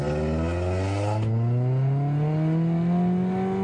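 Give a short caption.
Toyota Corolla E140 engine heard from inside the cabin, droning steadily while cruising.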